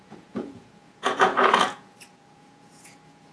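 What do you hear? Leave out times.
Scissors cutting across a pant leg of old jeans on a table, with handling noise from the fabric and scissors.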